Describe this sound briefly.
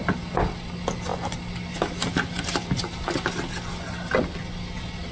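Cardboard headphone packaging being handled: scattered light taps and rustles.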